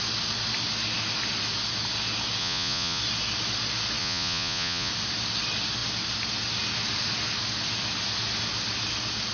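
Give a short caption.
A steady chorus of crickets: one high, finely pulsing trill that holds its pitch.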